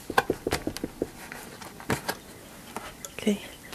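Folded sheets of watercolor paper being handled and pierced at the spine fold with a hand tack, giving a scatter of sharp, irregular clicks and crackles of paper.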